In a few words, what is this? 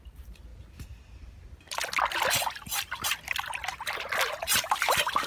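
water splashing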